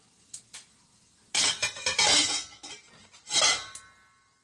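Metal spoon stirring shredded white radish in a glass bowl: a few light clicks, then a scraping stretch, then a sharp clink against the glass about three and a half seconds in that leaves a brief ringing tone.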